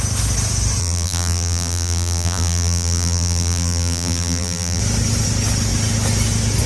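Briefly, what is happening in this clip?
Insects trilling steadily in a high, even band over the low, steady hum of a Suzuki Jimny's engine crawling slowly through brush, with a few faint ticks.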